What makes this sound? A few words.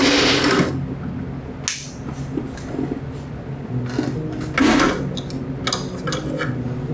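bandsaw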